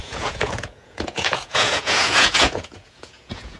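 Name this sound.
package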